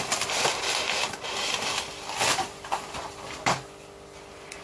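A paper carrier bag rustling and crinkling as a knotted plastic fish bag is drawn up out of it, with scattered crackles; the sharpest and loudest crackle comes about three and a half seconds in, and it goes quieter after that.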